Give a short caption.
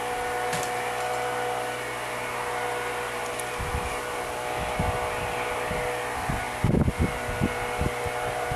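Honeybees buzzing in a steady hum as they are shaken out of a nuc box into a wooden hive.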